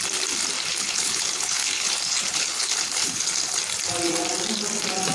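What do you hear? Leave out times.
Egg with tomato, chilli and onion sizzling and crackling in hot oil in a steel pan, while a knife spreads it across the pan.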